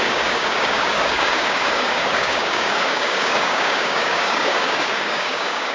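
Small mountain stream running over rocks in little cascades: a steady rush of water that fades a little near the end.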